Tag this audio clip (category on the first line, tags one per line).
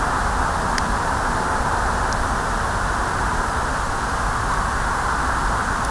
Soundscapes > Nature
raspberry-pi
nature
phenological-recording
soundscape
meadow
natural-soundscape
field-recording
alice-holt-forest